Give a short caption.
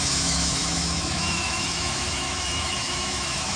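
Huina remote-control model excavator running as its arm and bucket dig in mud: a steady mechanical whir with a hiss and a low hum underneath.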